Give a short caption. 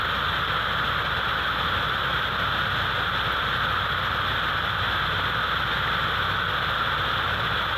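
Steady, even hiss with no distinct sounds standing out of it.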